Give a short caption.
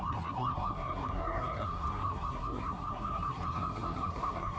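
Police motorcycle siren in a fast yelp.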